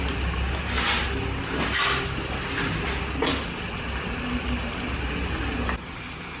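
Whole egg in its shell deep-frying in hot oil in a small saucepan: the oil bubbling and sizzling steadily, with about five sharp pops a second or more apart. The shell has cracked and egg white and yolk are leaking into the oil, which sets it spitting.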